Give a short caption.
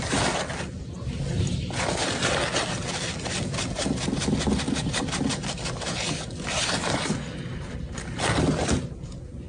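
Fingers rubbing and pressing glued paper down onto a small glass bottle, with a paper towel crinkling against it: a continuous faint scratchy rustle.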